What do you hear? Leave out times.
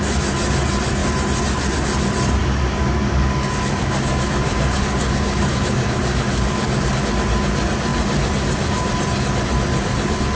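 Graphite pencil scratching across paper while shading a sketch, over a steady hum.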